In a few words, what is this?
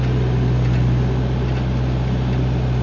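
diesel engine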